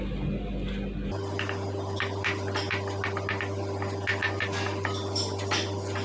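A dozen or so short, sharp taps and clicks of fingers pressing a crumbly sweet filling into the cavities of a silicone mould on a countertop, starting about a second in, over a low steady hum.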